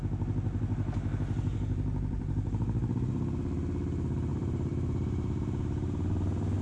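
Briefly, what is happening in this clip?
Honda CBR250RR parallel-twin engine running through a Leovince LV One slip-on exhaust with its dB killer fitted, ridden at low speed. The engine note rises and falls repeatedly with the throttle.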